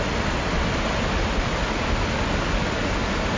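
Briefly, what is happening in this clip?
Water from a tiered rock waterfall splashing steadily into a pond, a continuous rushing hiss.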